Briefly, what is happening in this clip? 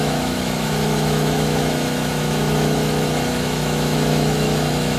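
Homemade motor-generator rig running steadily on battery power, a constant machine hum with several steady tones.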